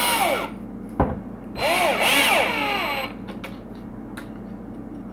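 Black & Decker 20V cordless drill driving in bumper bolts: two short runs, the first spinning up, holding a steady pitch and winding down, the second wavering in pitch, with a sharp click between them.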